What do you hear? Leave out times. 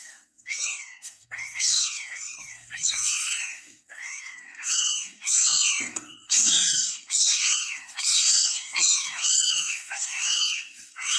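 Very young tabby kittens meowing, a rapid string of high-pitched cries, each rising and falling in pitch.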